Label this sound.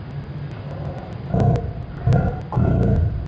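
voice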